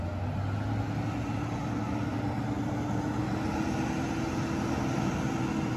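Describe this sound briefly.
Heavy diesel engine of a Hino dump truck revving hard under load as it pulls through deep mud, pushed from behind by an excavator's bucket.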